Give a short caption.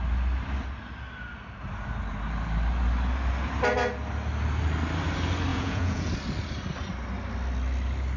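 Heavy diesel trucks passing at low speed, engines running loud and pulling away.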